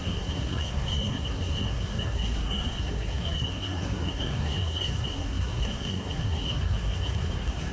chez kakouc, entre deux
soirée chez kakouc le tisaneur au bout du monde